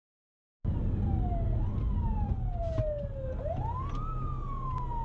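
After about a second of silence, an ambulance siren wails: each sweep rises quickly and falls away more slowly, repeating about every two seconds, over a steady low road rumble.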